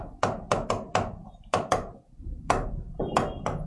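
Chalk tapping on a chalkboard as letters are written: a quick, irregular run of faint, short taps, roughly three or four a second.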